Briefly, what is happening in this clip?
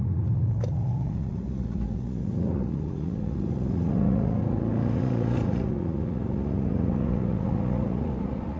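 Dodge Charger SRT's V8 engine heard from inside the cabin, running steadily at a low drone.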